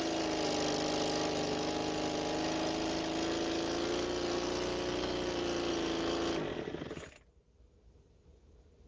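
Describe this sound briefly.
Craftsman gas leaf blower's small engine being pull-started: several quick pulls of the recoil starter.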